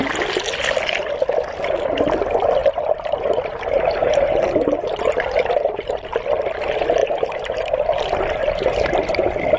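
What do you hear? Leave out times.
Water rushing and bubbling around a camera held underwater beside a boat hull: a dull, steady, turbulent rush heard from under the surface. It starts abruptly as the camera goes under and stops abruptly as it comes out.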